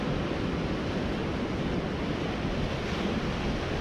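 Steady rush of ocean surf at the shoreline, with wind buffeting the microphone.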